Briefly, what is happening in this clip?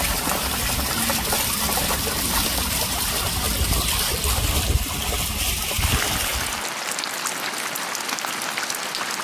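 Water streaming and trickling over rock, a steady rushing hiss.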